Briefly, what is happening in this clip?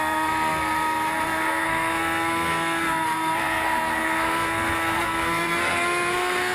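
Superbike engine held at high revs at speed, with wind rush.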